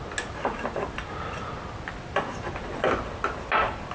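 Irregular light clicks and taps from handling a small LED matrix circuit board and its wires. The loudest knocks come about three seconds in and shortly before the end, as the board is turned over and set on the wooden bench.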